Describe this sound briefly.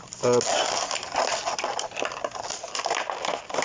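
Clear plastic blister packaging of a Pokémon card box crinkling and crackling as gloved hands handle it, in a run of short sharp crackles and clicks.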